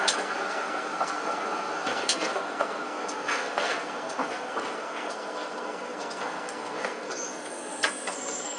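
Tram running along street track: a steady rumble of wheels and running gear, with a few short sharp clicks scattered through it.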